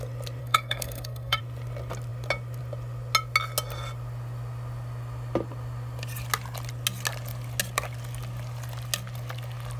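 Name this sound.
pot and utensils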